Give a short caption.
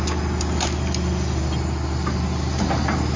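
Diesel engine of a Hitachi tracked excavator running steadily while it digs, with a few sharp knocks and scrapes as the bucket works into gravelly soil.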